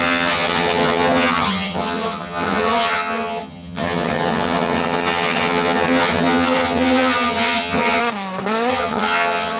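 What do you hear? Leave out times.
Toyota rally car's 1600cc four-cylinder engine revving hard to high rpm under full acceleration, its pitch climbing through each gear and dropping at each upshift, several times over.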